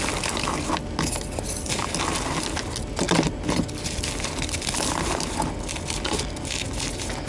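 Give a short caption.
Reformed gym chalk and cornstarch blocks crunching as a hand squeezes them.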